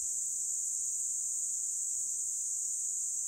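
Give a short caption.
Steady, high-pitched insect drone in the forest, unchanging throughout.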